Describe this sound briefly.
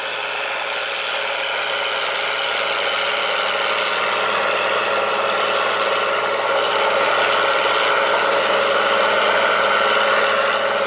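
An International Harvester 3588 2+2 tractor's turbocharged six-cylinder diesel running under load as it pulls a planter past.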